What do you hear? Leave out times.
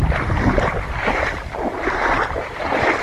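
Footsteps wading through a shallow muddy puddle.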